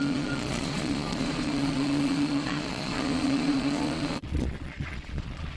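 A steady low hum that cuts off suddenly about four seconds in. It gives way to wind buffeting the microphone and the uneven rumble and rattle of a mountain bike riding down a dirt trail.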